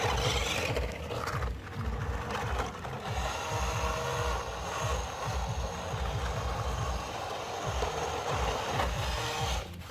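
Remote-control toy Hummer 4x4 truck's small electric motor and gears whirring steadily as it drives over dirt, stopping about nine and a half seconds in. An irregular low rumble runs underneath.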